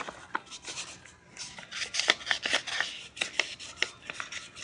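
Fine 2000-grit sandpaper rubbed by hand around a brake caliper piston to clean its surface: a quick run of scratchy strokes that gets busier and louder about one and a half seconds in.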